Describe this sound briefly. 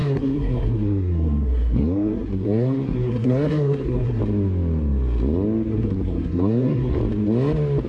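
2012 Honda City's four-cylinder engine revved over and over through an aftermarket catback exhaust with three tips.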